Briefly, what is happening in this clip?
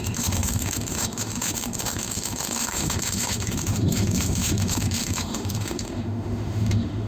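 Crinkly wrapper of a Bon Bon Bum strawberry lollipop crackling and tearing as it is peeled off by hand.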